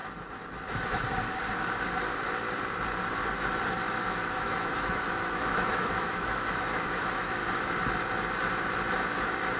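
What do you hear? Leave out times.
Motorcycle engine running steadily under way, with wind and road noise.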